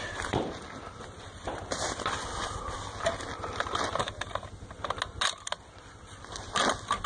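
Scattered clicks and knocks of a shooter handling gear and settling a scoped bolt-action rifle onto a wooden barricade, with one sharp knock about half a second in and quick clusters of clicks near the middle and toward the end.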